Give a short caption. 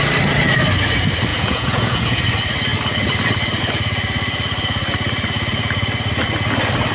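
Motorcycle engine running as the bike rides along.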